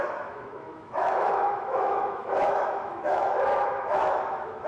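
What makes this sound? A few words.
dog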